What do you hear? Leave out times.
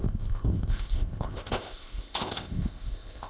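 Wind buffeting the microphone in a heavy, uneven rumble, over water splashing and slapping against a small boat's hull on a choppy bay.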